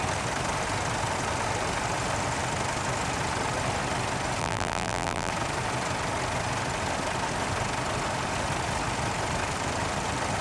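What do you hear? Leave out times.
Several tractor engines idling steadily together, an even, unbroken low running sound.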